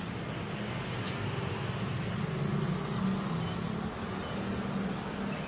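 Caged songbirds giving short, scattered chirps over a steady low hum.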